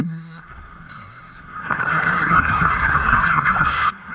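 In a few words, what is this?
scuba regulator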